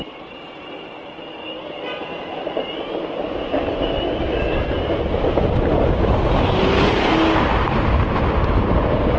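Boosted Board electric skateboard accelerating through city traffic: a high wavering motor whine over road and wind noise that builds, loudest about six and a half to seven and a half seconds in.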